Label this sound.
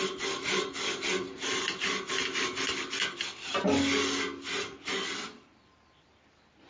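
tube brush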